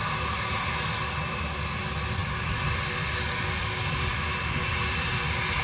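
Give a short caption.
Airbus A320's twin jet engines at taxi power as the airliner rolls toward the listener.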